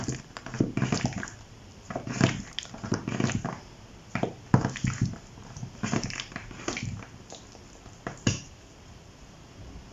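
Soft, sticky squelches and pats of focaccia dough being worked by hand on a metal board, in irregular bursts that die away after about nine seconds.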